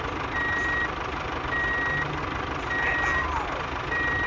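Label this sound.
reversing alarm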